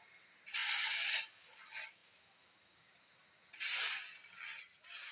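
Uncooked rice grains rustling and swishing on a woven bamboo tray as hands spread and sort them. There is one longer swish about half a second in, then three shorter ones from about three and a half seconds in.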